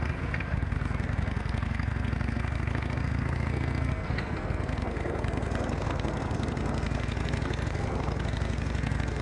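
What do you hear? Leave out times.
2009 Harley-Davidson 883 Iron's air-cooled V-twin idling.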